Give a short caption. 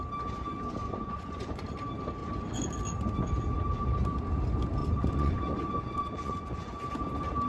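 Narrow-gauge passenger carriage running behind a steam locomotive, heard from on board.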